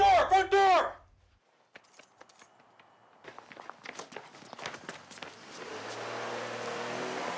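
A loud shout over a low drone, then after a short lull a quick scatter of footsteps and knocks, with a low engine hum rising from about five and a half seconds in.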